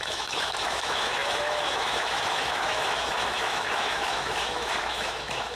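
Audience applauding, starting suddenly and dying down near the end.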